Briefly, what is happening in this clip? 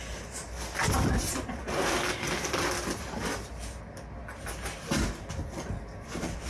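A few sharp knocks and soft rustles.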